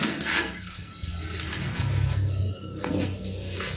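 Soft rustling of dry cocopeat poured from a plastic bucket, with a low rumble for a second or so in the middle.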